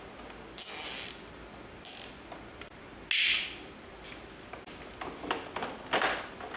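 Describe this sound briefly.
Plastic clicks, scrapes and rustles as a TST Industries Mech-GTR LED front turn signal is fitted back onto a Yamaha MT-07's mount by hand.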